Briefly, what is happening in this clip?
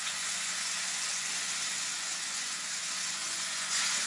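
Masala-coated sardines frying in oil on a hot dosa griddle.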